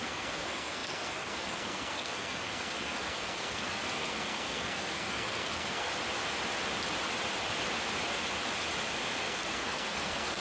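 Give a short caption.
Steady rain falling on a wet paved lane and tree leaves: an even, unbroken hiss of rain.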